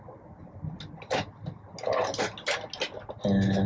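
A toy figure being worked out of its plastic packaging tray: scattered sharp plastic clicks and rustling, one louder click about a second in and a cluster of them a second later, then a short steady buzzing tone near the end.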